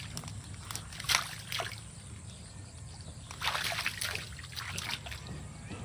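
Dog pawing and splashing in a shallow muddy puddle, in several separate short bursts, the sharpest about one and a half seconds in and a longer run of splashing about four seconds in.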